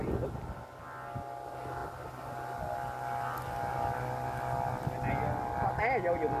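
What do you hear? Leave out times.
Kite flutes (sáo diều) on a kite flying in strong wind, sounding a steady droning chord of several held tones.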